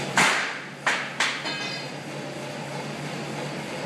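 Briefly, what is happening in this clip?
Copper hammer striking a forged steel finial bar against a steel straightening block, to correct its straightness.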